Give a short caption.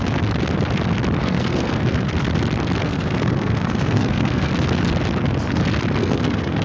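Wind buffeting the microphone over the steady rumble of a passenger train running at speed.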